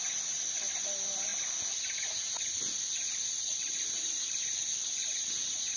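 Steady, high-pitched chorus of forest insects, even throughout, with a few faint short calls far beneath it.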